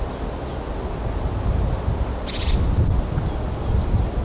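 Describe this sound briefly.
Small songbird calling in the winter woods.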